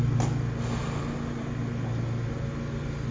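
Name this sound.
traffic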